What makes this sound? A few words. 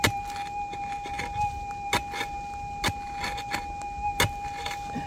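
pick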